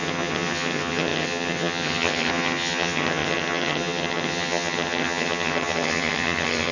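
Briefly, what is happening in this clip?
Ex-Seibu 801-series three-car electric train pulling out and passing close by: wheel noise with a steady whine and clacks over the rail joints.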